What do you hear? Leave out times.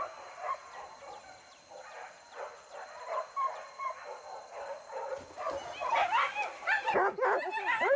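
Pack of hunting dogs yelping and baying on a wild boar chase, many high cries overlapping without a break.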